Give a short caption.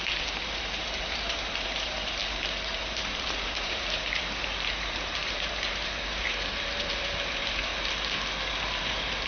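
Steady rain falling, with scattered sharp ticks of individual drops landing.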